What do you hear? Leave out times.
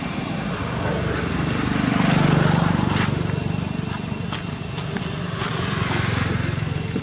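A motor vehicle going past.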